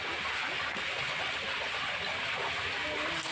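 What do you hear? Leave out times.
Plastic spoon mashing and scraping soft fish-bait dough in a plastic tray, with a few short clicks of the spoon against the tray. A steady hiss runs underneath.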